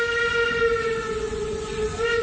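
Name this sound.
steam whistle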